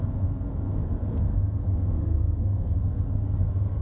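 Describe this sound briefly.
Steady low rumble of a van's engine and tyres on the road, heard from inside the cabin while driving.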